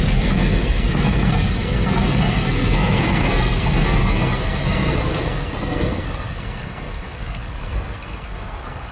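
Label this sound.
vehicle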